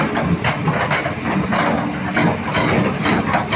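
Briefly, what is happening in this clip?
Hydraulic rock breakers on a Doosan DX300LCA and a Hyundai HX340SL excavator hammering hard rock in rapid, continuous strikes. Under the hammering the excavators' diesel engines run steadily.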